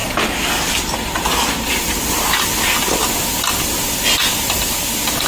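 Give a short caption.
Sharp knocks on the aluminium partition frame as a metal L-connector is seated in the corner post.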